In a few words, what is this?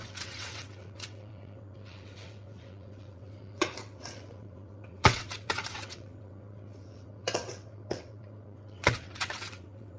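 tongs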